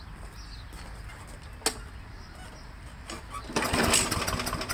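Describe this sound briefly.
Briggs & Stratton Classic lawnmower engine pull-started from cold after priming.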